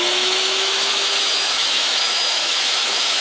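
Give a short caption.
Table saw switched on.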